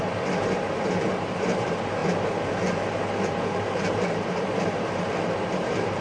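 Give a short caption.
Kubota MZ755 tractor's diesel engine and drivetrain running steadily at road speed, heard from inside the enclosed cab, with a fast, even clatter over the drone.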